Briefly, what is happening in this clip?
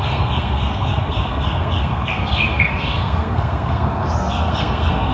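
Birds calling.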